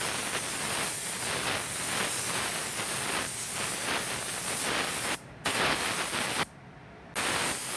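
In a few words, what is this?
spray gun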